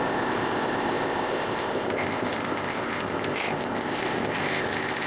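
Wind rushing over the microphone of a bicycle-mounted camera and tyres rolling on an asphalt path while riding downhill. One short click or knock about three and a half seconds in.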